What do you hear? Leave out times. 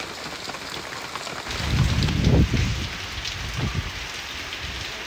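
Steady rain falling.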